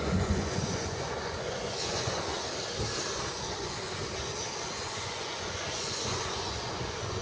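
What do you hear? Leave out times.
Storm wind buffeting the microphone with a low, rough rumble.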